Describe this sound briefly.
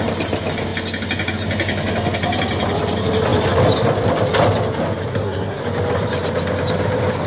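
Pneumatic micropile drilling rig boring into dolomite rock: steady, rapid percussive hammering over a running engine.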